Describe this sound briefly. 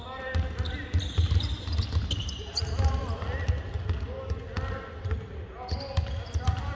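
Basketballs bouncing on a hardwood court in a large gym, with repeated low thumps from dribbling throughout. Players' voices call out indistinctly over them.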